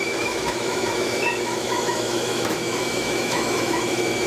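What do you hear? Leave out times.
Steady hiss of steam from a dumpling steamer.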